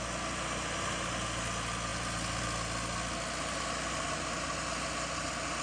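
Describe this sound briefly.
Cummins four-cylinder diesel engine of a 2009 Bomag BF815 tracked asphalt paver running steadily at idle, with a constant hiss above the engine note.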